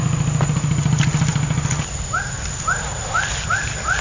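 A small engine drones low and steadily for the first two seconds, then stops, over a constant high insect whine. In the second half an animal gives a run of about six short rising-and-falling calls, roughly two or three a second.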